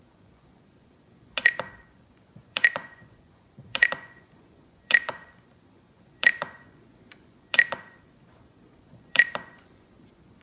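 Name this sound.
radio transmitter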